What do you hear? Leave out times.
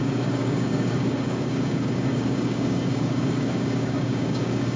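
TIG welding arc on aluminium, burning steadily under foot-pedal control: an even hum with a hiss over it that does not change.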